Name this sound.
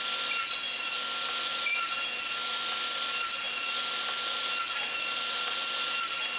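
table saw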